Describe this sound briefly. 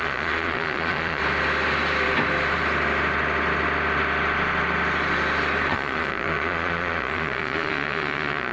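Hydraulic excavator's diesel engine running steadily under digging load, heard from inside the cab. A few brief knocks stand out.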